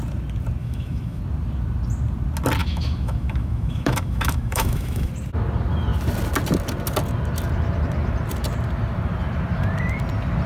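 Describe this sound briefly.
A blue jay flutters in and lands on a stone dish of peanuts.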